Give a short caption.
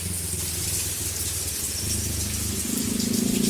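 Steady rain falling and pattering on wet ground.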